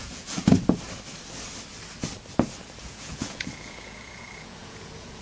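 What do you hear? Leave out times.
Junobo Scrawler paint stick being written across a whiteboard: a low rubbing rustle broken by about seven sharp knocks and taps at irregular intervals.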